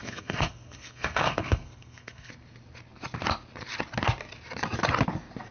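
Hockey trading cards being handled: about five short, sharp clicks and scrapes of card stock, the loudest about a second in, with soft rustling between.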